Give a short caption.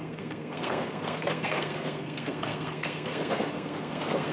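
Komatsu demolition excavator working: its diesel engine runs steadily under crunching, clattering debris as it breaks into a building.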